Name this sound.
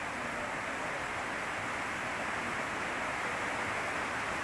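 noise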